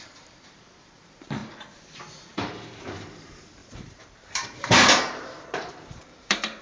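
Heavy steel lids and doors of an offset barrel smoker knocking and clanking as they are handled, about half a dozen metal impacts, the loudest clang about four and a half seconds in with a brief ring after it.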